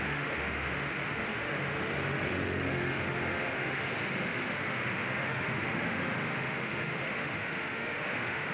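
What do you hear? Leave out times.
Small waterfall: a heavy flow of water rushing and churning steadily over rocks.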